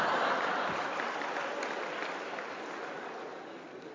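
Audience applause in a hall, loudest at the start and dying away gradually.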